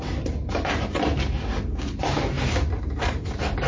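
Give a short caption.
A folded paper template being cut out by hand, with irregular short cutting strokes and paper rustling.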